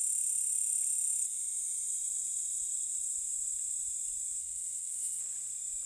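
Night insect chorus of crickets, a steady high-pitched shrill that drops slightly in level about one and a half seconds in, with a sharp click near the end.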